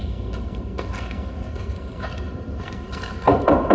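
Knuckles rapping several times in quick succession on the steel lower body panel of a 1984 Dodge D150 pickup, starting about three and a half seconds in, over a low steady hum. The knocking tests that the rust-spotted metal is solid.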